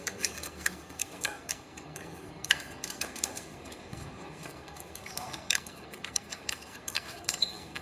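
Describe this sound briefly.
Steel spoon scraping and clinking against a stainless-steel mixer jar and bowl while scooping out thick paste: a long irregular run of sharp metallic clicks and scrapes.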